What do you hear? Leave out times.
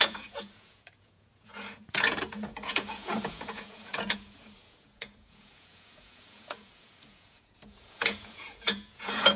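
A few clicks and knocks as the T-track is set in place.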